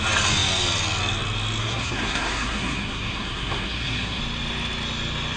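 Polaris Sportsman ATV engine coming off the throttle about a second in, then idling steadily.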